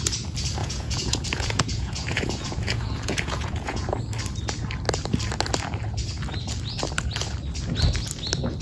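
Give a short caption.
Two cats chewing and crunching dry kibble from bowls: irregular sharp crunches throughout.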